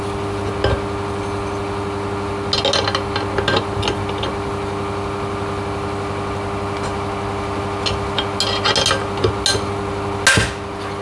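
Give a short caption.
Ring spanner clicking against the nut and bolt of an inner bearing puller as it is turned in short strokes, with scattered metal clicks over a steady low hum.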